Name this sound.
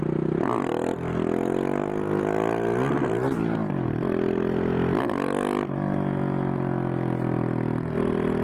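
motorcycle exhaust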